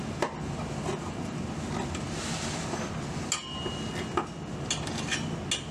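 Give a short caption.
Sharp clicks and taps of a long hex key fitted into and turned in the bolts of a driveshaft center-support bearing carrier, about seven irregular clicks over a steady low hum.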